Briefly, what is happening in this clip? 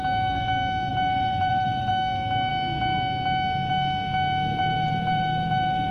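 Railway level-crossing warning bell ringing in a steady, evenly repeating rhythm. Under it.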